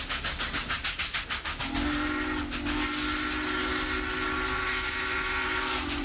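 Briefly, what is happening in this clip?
Southern Railway 2-8-2 steam locomotive No. 4501 working hard.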